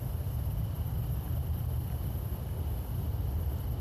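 Insects chirring steadily in a thin, high, continuous tone over a constant low rumble.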